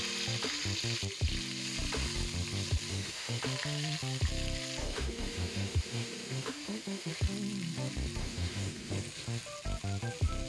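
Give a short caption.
Freshly rinsed rice hitting hot oil in an enamel pot.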